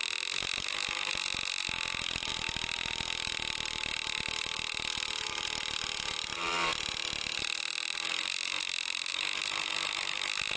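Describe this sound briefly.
Speedway motorcycle engine from the rider's helmet.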